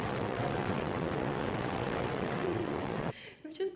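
Spa pool water jets churning the water: a loud, steady rush of bubbling water that cuts off abruptly about three seconds in.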